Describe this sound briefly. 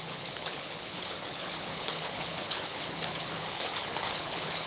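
Heavy rain falling on the street and nearby surfaces, a dense steady hiss with many close drops ticking, slowly growing louder.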